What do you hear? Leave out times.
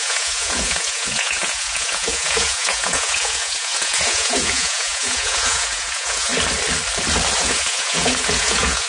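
Lamb legs sizzling as they sear in hot oil in a nonstick frying pan, a steady crackling hiss broken by frequent small clicks and scrapes of a spatula turning the meat.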